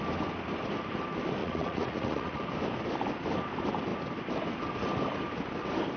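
Harley-Davidson V-twin motorcycle running at road speed, its engine sound mixed with heavy wind noise on the microphone.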